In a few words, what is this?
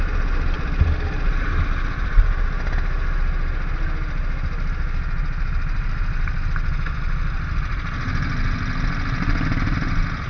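go-kart engine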